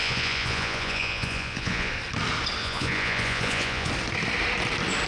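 Basketball game on an indoor hardwood court: the ball bouncing and players' sneakers knocking on the floor as they run, with a few short high squeaks.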